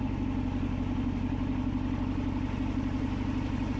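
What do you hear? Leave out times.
Caterpillar D11N bulldozer's V8 diesel engine running steadily under load while the blade pushes a pile of soil.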